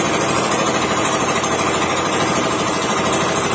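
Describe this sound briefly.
Small engine on an outrigger fishing boat running steadily at an even pace.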